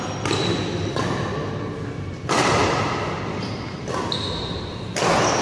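Badminton rally: rackets striking the shuttlecock about five times, each hit echoing in a large hall, the one in the middle the loudest. Short squeaks of court shoes on the floor come in the second half.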